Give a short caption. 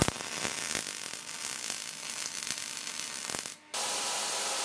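Belt grinder in use.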